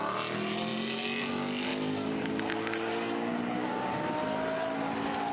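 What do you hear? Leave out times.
GT race cars' engines at racing speed, several overlapping as a group passes. Their notes repeatedly climb under acceleration and drop as the cars lift, change gear or go by.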